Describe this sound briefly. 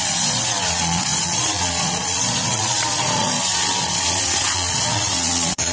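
Backpack brush cutter's small two-stroke engine running at high speed, its pitch wavering up and down as the trimmer head cuts through grass.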